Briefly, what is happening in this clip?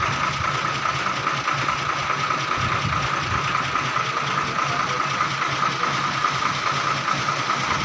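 A heavily loaded twelve-wheel truck's diesel engine idling steadily while the truck stands still.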